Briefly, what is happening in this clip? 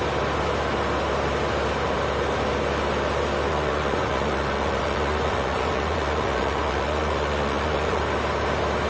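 Cessna 152's four-cylinder Lycoming O-235 engine and propeller running steadily in flight, heard inside the cockpit as a constant drone with airflow noise.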